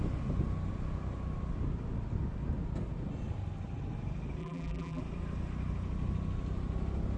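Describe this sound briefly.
A motor vehicle's engine running steadily amid street traffic, heard from aboard a moving vehicle.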